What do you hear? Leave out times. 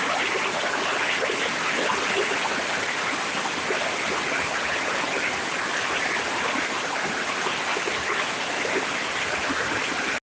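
Heavy rain falling steadily, a dense even hiss.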